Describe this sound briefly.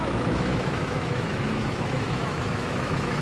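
Steady low rumble of road vehicles, with a few faint clicks over it.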